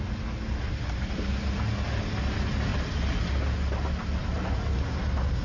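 Car or light truck driving on a rough unpaved mountain road: a steady low rumble of engine and tyres on gravel, with scattered small knocks.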